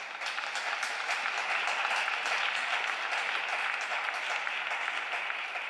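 Audience applauding at the end of an ice dance free dance, with individual claps audible; it builds over the first couple of seconds and eases off near the end.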